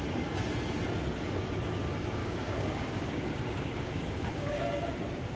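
Shopping-mall ambience: a steady low rumble with no clear rhythm, and a few faint short tones about four and a half seconds in.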